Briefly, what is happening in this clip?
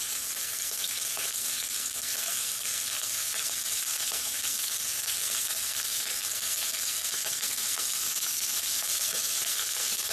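Bacon sizzling on the hot steel top of a Blackstone 22-inch propane griddle.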